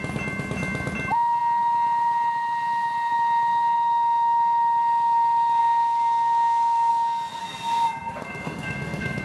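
Thomas the Tank Engine locomotive blowing one long, steady single-note whistle from about one and a half seconds in until about eight seconds in, with the train rumbling over a grade crossing before and after it. Fainter steady high ringing from the crossing signals runs underneath.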